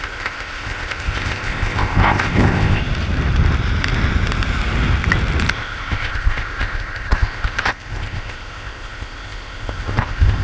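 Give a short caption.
Heavy thunderstorm downpour with gusting wind buffeting the microphone.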